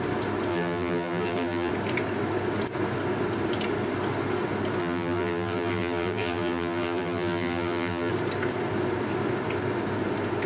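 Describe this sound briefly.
Marinated fish fillet strips deep-frying in hot oil in a wok: a steady sizzle full of small crackles.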